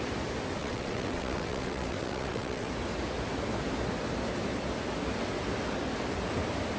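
Small waves breaking and washing onto a sandy beach: a steady rushing surf noise with no clear rise and fall between waves.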